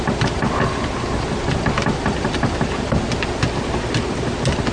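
Small screwdriver clicking and scraping against the plastic line-guide pawl cap of a Shimano Tekota baitcasting reel as the cap is worked loose: a run of small irregular ticks, several a second.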